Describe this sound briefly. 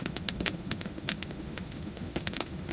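Campfire of small dry branches crackling, with many irregular sharp pops and snaps.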